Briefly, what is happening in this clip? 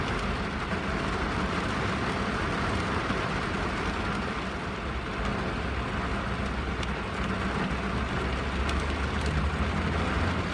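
Steady rain falling on a window and roof, a continuous even hiss of drops with a low rumble underneath.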